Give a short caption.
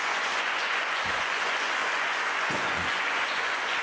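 The last soft chord of a Steinway grand piano dies away into near silence.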